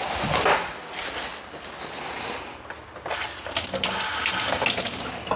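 A wad of wet tissue being prepared for use as a dust catcher under a drill hole: a sharp click under a second in, then irregular noise that grows louder over the last few seconds.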